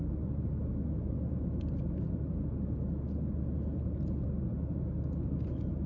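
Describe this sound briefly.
Steady cabin noise inside a Boeing 737-800 airliner in flight, an even rumble with no change in level. Faint rustles of magazine pages being handled sit on top of it.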